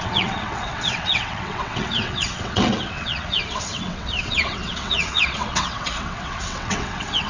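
Chicks peeping over and over, in short high cheeps that fall in pitch, over a steady hiss. A single sharp knock about three seconds in.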